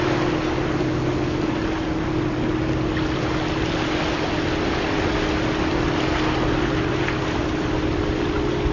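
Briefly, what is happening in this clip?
Sea waves washing over seaweed-covered shore rocks.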